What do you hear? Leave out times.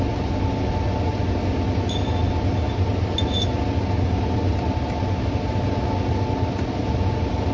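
Laminar airflow cabinet's blower running with a steady, loud hum, with a few faint clinks of steel forceps against a glass culture jar.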